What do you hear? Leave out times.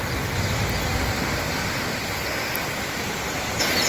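Steady rush of heavy rain and fast-flowing floodwater.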